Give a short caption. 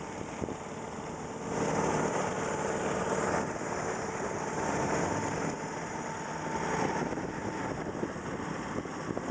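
20 hp Nichols & Shepard steam traction engine running steadily, belted to a sawmill.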